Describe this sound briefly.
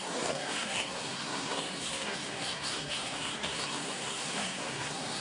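Two radio-controlled Pro Mod monster trucks racing on a concrete floor: electric motors whining and tyres scrubbing.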